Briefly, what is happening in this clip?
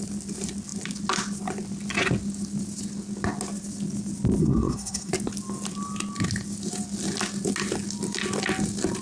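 Gym chalk balls crunching and crumbling as fingers squeeze them into powder, with irregular crisp cracks and softer powdery rustling in between. A steady low hum runs underneath.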